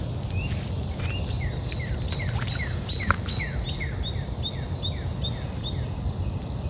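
Small birds chirping: a run of quick, high downslurred notes repeated about three times a second, with other thinner calls higher up, over a steady low rumble. A single sharp click comes about halfway through.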